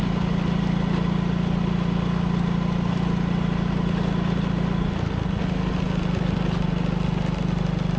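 Small motorcycle engine running steadily while riding along at an even speed, with a brief change in its note a little before five and a half seconds in.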